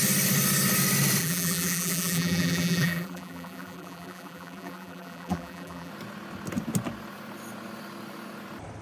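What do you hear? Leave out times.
Small benchtop wood lathe spinning a long wooden dough-rolling tool while sandpaper is held against it: a steady motor hum under a rough sanding hiss.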